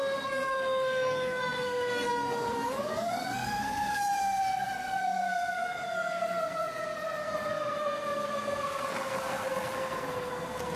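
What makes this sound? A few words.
siren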